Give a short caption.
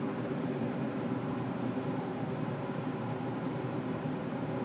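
Over-the-stove exhaust fan running steadily.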